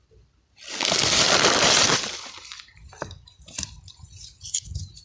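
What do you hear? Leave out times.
Light clicks and clinks of metal tongs against a clear plastic collecting cup.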